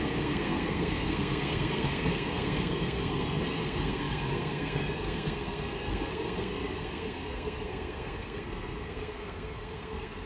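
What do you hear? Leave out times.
Passenger express train's coaches running past on the track with a steady rumble, fading gradually as the train draws away into the distance.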